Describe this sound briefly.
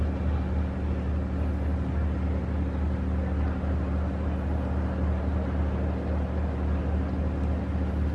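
Steady low drone of a diesel engine running, with a constant hum, from an inland cargo barge.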